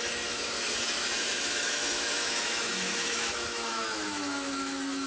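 A machine's electric motor running loudly and steadily while an air conditioner is being serviced and cleaned. About three and a half seconds in its pitch drops and settles lower, as if the motor has taken on load.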